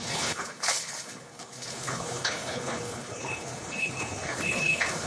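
A Sumitomo hydraulic excavator demolishing a concrete building: the engine runs under load, with knocks and clatter of concrete rubble. About halfway through, a high warning alarm starts beeping, about one short beep every half second or so.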